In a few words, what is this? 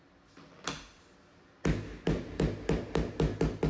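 hammer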